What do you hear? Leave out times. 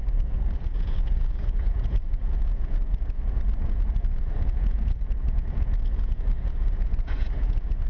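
Ford F-150 pickup driving on a rough dirt road, heard from inside the cab: a steady low rumble of engine and tyres, with a few sharp knocks.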